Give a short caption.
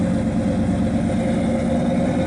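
Ford Ranchero's Boss 351 Cleveland V8, built with a Comp cam and MSD ignition, running loud.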